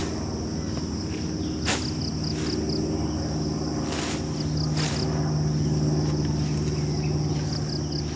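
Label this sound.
grass cutter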